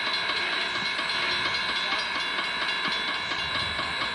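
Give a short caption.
Southern Pacific 786 steam locomotive.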